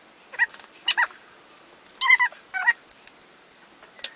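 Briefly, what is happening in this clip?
Clear plastic Raspberry Pi 4 case layers being pressed and fitted together by hand: a string of irregular short clicks and brief squeaks of plastic rubbing on plastic.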